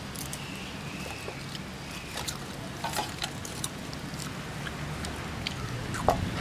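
Hands pulling apart a whole crisp deep-fried cauliflower on a steel plate: scattered small crackles and clicks over a steady low background hum.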